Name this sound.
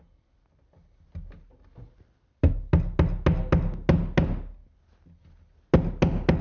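drill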